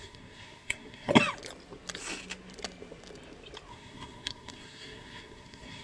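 A person chewing mouthfuls of rice and fish curry eaten by hand, with small wet mouth and finger clicks and one sharp, louder smack about a second in.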